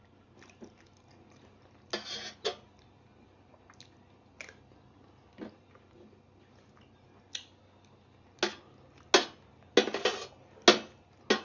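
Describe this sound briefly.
Steel spoon scraping and clinking against a brass plate as food is scooped up, in irregular short strokes, with chewing between mouthfuls.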